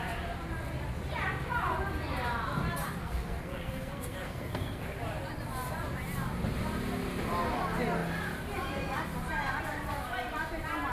Ln., Zhongyang Rd., Luzhou Dist., New Taipei City - Traditional markets
New Taipei City, Taiwan